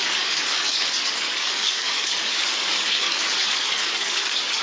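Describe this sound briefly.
Light rain falling steadily on a wet street: an even hiss of many drops, with a few single drop ticks standing out now and then.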